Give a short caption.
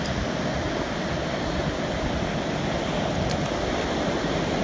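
Ocean surf breaking on a beach: a steady, even rush of waves, with some wind on the microphone.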